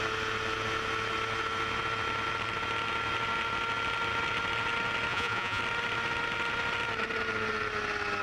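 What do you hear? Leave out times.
Kawasaki ZX-6R 636's inline-four engine heard from onboard, pulling hard in third gear from low revs in a roll race.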